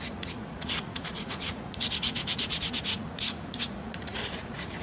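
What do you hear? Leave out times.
Sandpaper rubbed by hand over small hardwood toy truck bodies, in short scraping strokes.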